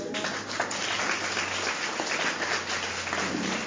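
An audience clapping together in steady applause.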